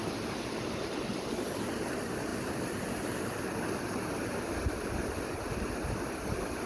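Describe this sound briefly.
Small mountain river rushing steadily over rocks and rapids.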